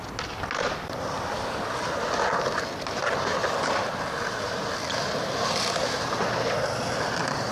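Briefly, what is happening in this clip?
Skateboard wheels rolling on concrete with a rushing sound, broken by sharp clacks of boards hitting the ground.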